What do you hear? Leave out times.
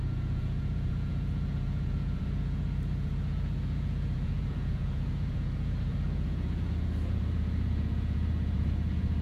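Diesel engine and running gear of a KiHa 40 railcar heard from inside the car.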